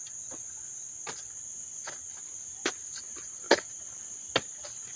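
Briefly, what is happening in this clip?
Crickets chirping in one continuous high-pitched trill.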